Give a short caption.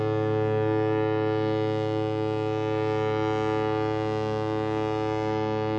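A ship's horn sounding two long, steady, loud blasts.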